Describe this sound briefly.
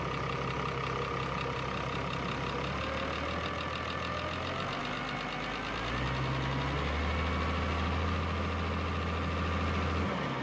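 Isuzu 6BG1 six-cylinder diesel engine running just after its injection pump timing was advanced to cure a slight misfire.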